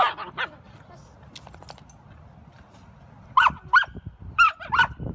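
Australian Cattle Dogs barking in short, sharp yaps: a quick cluster right at the start, then four single barks in the second half.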